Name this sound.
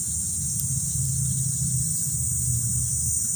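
insects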